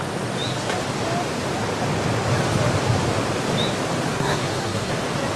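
Steady rushing of moving water, with a low rumble of wind on the microphone and a few short high chirps.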